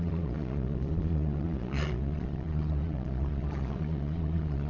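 Motorboat engine running on the lake, a steady low drone.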